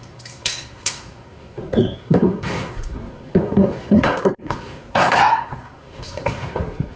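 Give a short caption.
Metal paint can being pried open and handled on a wooden floor: a run of irregular clicks and knocks from the tool on the lid and rim, the can set down and paint poured into a plastic paint tray.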